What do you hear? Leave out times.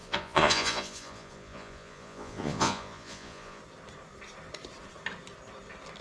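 Wooden workpieces and a dowel handled and set down on a cast-iron table-saw top.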